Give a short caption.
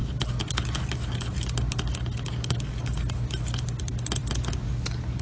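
Stir stick clinking and scraping against the inside of a small glass jar of black model paint as the paint is stirred.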